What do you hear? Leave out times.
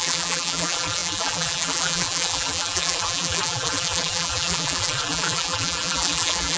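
Cobia steaks frying in hot oil in a wok: a steady sizzle with scattered crackles and pops.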